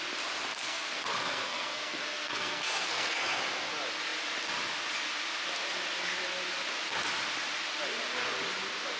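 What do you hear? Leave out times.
Basketball bouncing on a hardwood gym floor during dribbling drills, with short knocks over a steady hiss.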